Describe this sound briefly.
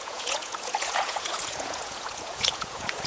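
Kayak paddles dipping and pulling through calm water.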